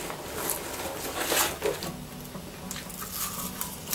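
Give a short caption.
Hand rummaging in a bag of salted popcorn, the bag rustling in irregular crackles, and popcorn being eaten with soft crunches.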